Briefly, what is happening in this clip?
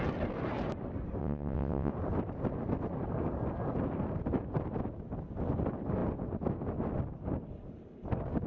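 THAAD interceptor's solid-fuel rocket motor rumbling and crackling as the missile climbs after launch.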